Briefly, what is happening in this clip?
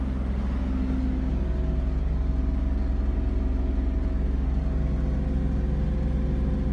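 Kubota KX018-4 mini excavator's three-cylinder diesel engine idling steadily.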